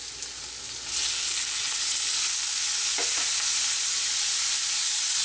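Chopped onion and green pepper sizzling in hot oil in a frying pan. About a second in, the sizzle turns suddenly louder as chopped tomatoes go into the hot oil, and it stays steady while the vegetables are stirred.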